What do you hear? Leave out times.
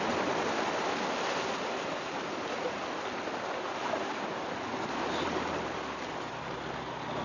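Steady wash of waves and wind, swelling and easing slowly.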